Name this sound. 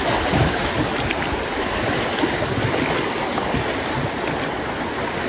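river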